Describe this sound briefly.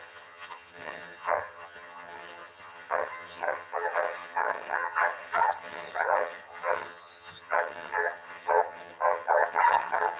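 Hunting dogs giving tongue on a wild boar's trail.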